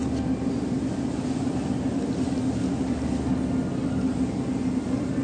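Steady low hum of refrigeration machinery, a constant drone with overtones that does not change.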